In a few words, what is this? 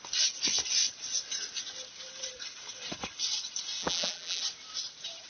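rustling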